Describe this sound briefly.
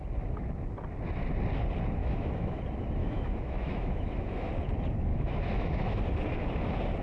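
Wind buffeting an action camera's microphone during a tandem paraglider flight: a loud, steady rushing roar that swells and eases.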